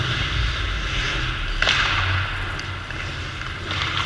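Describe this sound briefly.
Ice hockey practice: skate blades scraping and carving on the ice in swelling stretches, with several sharp knocks of sticks and pucks scattered through.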